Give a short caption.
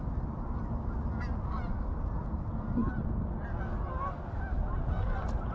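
A flock of Canada geese honking repeatedly.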